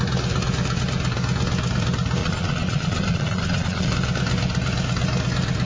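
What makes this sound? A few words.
motorcycle engine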